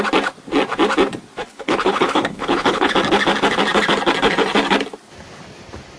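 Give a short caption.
A small saw blade held bare in the hand rasps back and forth through the wall of a blue plastic water jug in quick strokes.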